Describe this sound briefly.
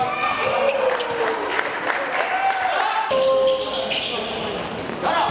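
A basketball bouncing on a hard court during live play, with people's voices from around the court throughout.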